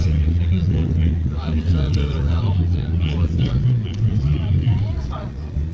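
Distant voices of people talking, faint and scattered, over a loud, steady low rumble.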